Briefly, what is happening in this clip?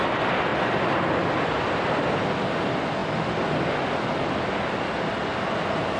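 Jet airliner engines running, a loud steady rush of noise with faint high whining tones that slowly fades.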